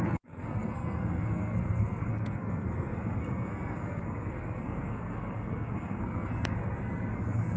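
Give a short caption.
Steady road and engine noise heard inside the cabin of a car cruising along an expressway.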